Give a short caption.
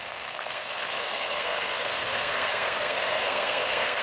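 Food sizzling in a pot on a portable gas cassette stove as vegetables are added.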